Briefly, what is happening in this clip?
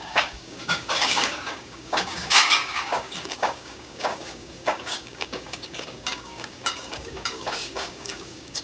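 Stainless-steel chopsticks clicking and clinking against plates and bowls in irregular runs of sharp ticks as food is picked up, with eating and chewing between.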